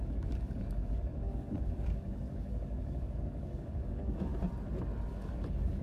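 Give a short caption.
A car driving, a steady low rumble of engine and tyres, with a few light knocks.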